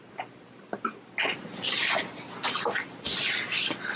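Paper planner pages and sticker sheets handled and shifted on a desk: a few light ticks, then several short bursts of paper rustling and sliding.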